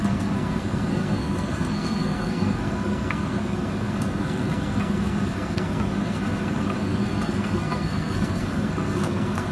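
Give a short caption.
A carving knife and fork working through a roast goose.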